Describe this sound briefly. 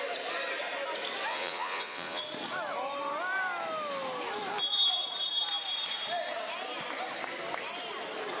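A basketball bouncing on a hardwood gym floor during play, under the talk and shouts of spectators.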